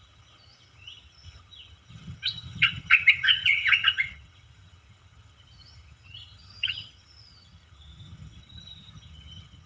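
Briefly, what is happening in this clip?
Caged decoy bulbul (dok taeng) singing.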